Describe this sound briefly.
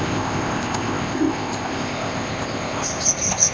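Steady rush of a river flowing past.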